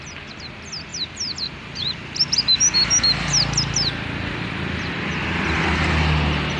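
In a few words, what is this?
white-eye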